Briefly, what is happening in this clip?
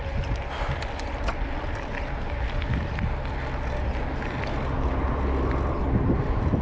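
Wind rushing over a GoPro's microphone on a moving bicycle, a steady low rumble with road noise and a few faint ticks.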